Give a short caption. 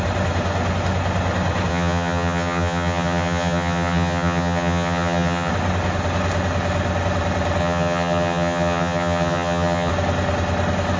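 Isuzu Erga city bus engine running steadily, heard from on board, with a steady higher whine over a low, even engine note that neither rises nor falls.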